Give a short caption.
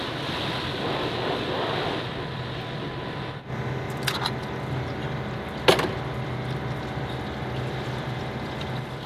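Sharp metallic clinks of hand tools and the water pump against the engine block as the pump is unbolted and worked loose.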